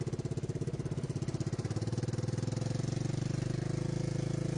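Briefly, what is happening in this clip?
ATV engine running under way on a dirt trail.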